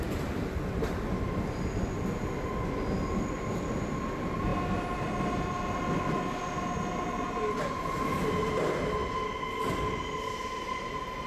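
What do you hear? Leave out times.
Train running on rails: a steady low rumble.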